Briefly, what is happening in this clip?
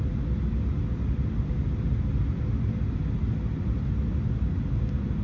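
Steady cabin noise inside a Boeing 737-800 descending on approach: a loud, even low rumble of its CFM56-7B turbofans and the airflow, with a thin steady hum above it.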